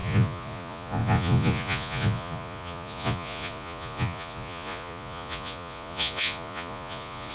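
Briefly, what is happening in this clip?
Plastic K'nex rods and connectors clicking and rattling as they are handled and snapped together, in irregular runs of small clicks with a few louder snaps.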